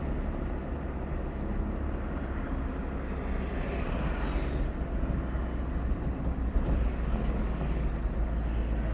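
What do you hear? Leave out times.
Car driving, heard from inside the cabin: a steady low engine and road rumble.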